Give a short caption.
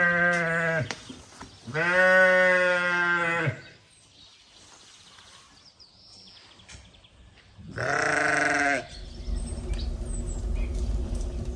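Sheep bleating: four long bleats, the first the loudest and the last the shortest.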